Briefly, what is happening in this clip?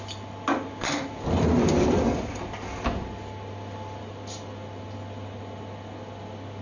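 Tormach CNC lathe being loaded and started.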